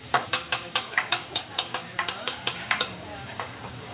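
A metal seasoning shaker shaken hard over a hibachi griddle: a fast run of sharp clicks, about five a second, that stops about three seconds in and comes back as a few more clicks near the end. Under it, the food sizzles on the griddle.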